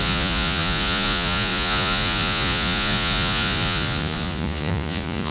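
Flour-coated fish fillet shallow-frying in hot oil: a faint, steady sizzle that dies down about four seconds in, leaving scattered small crackles.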